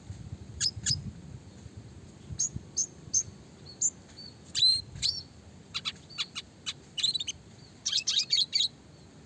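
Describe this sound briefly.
Red siskin singing.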